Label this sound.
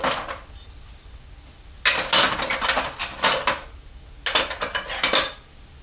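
pottery tools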